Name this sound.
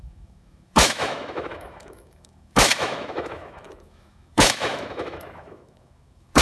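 rifle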